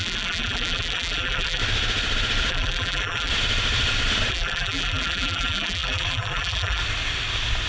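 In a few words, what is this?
motorcycle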